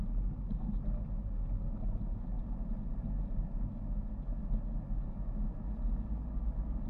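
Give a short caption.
Car engine and road noise heard from inside the cabin as the car drives along, a steady low rumble with the engine note rising and falling gently.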